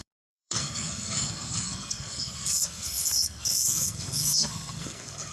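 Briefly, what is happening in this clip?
Newborn macaque crying in distress.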